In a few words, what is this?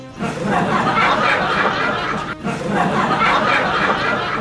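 laughter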